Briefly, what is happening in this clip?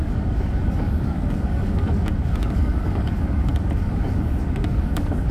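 Car driving at speed: a steady low rumble of tyre and wind noise, with scattered faint clicks.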